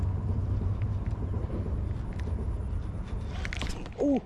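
Steady low rumble, with the swish of a baitcasting rod whipped through the air in a cast about four seconds in, the loudest moment, followed by a brief grunt.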